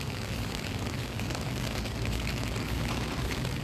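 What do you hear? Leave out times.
Steady rain falling on wet paving, an even hiss, with a low rumble underneath.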